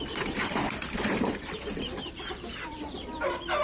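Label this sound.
chicken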